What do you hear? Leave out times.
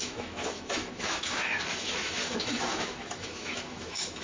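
Close-up eating sounds: crisp chewing of bamboo shoots with mouth smacks and clicks, and the rustle and tearing of bamboo-shoot husks being peeled.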